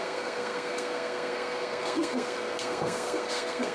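Steady whooshing fan noise of a refrigerated cold room's air-handling unit, with a constant hum under it. A short voice sound about two seconds in and a light knock about a second later.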